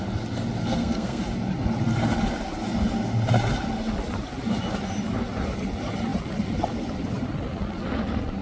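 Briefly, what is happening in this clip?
Twin outboard motors on a center-console boat running at speed as it passes, a steady hum under the rush of spray and wind on the microphone.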